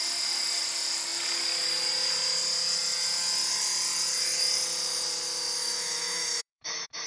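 Radio-controlled model helicopter's motor and rotor giving a steady high whine that cuts off abruptly about six and a half seconds in. A brief, fainter, fading stretch of sound follows.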